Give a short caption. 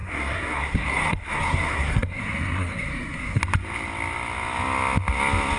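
Motocross bike's engine revving hard and falling back again and again as it is ridden around a dirt track, heard from a helmet camera, with many sharp knocks mixed in.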